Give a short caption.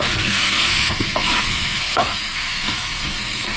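Sliced button mushrooms in onion-tomato masala sizzling in a nonstick pan while a spatula stirs them, with scattered taps and scrapes of the spatula against the pan.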